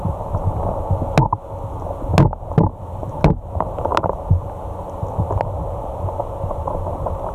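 Muffled underwater noise heard through an action camera's waterproof housing, with five sharp clicks or knocks spaced about a second apart.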